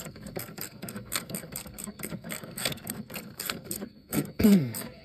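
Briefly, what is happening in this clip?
Hand ratchet clicking in quick runs of strokes as a small bolt, about 8 mm, is backed out.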